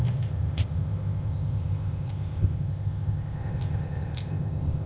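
A steady low mechanical hum holding one pitch, with fainter higher tones over it. A few light clicks come about a second in and twice near four seconds in, from the spinning reel being handled.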